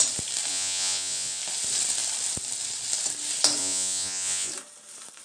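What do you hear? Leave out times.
Chopped onion sizzling in hot mustard oil in a kadhai, stirred with a perforated steel spatula that scrapes and taps against the pan in sharp clicks.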